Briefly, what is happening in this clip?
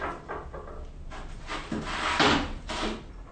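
Hard objects handled at an open ceramics kiln.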